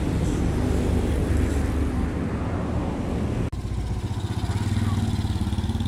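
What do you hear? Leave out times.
Motorcycle engine running.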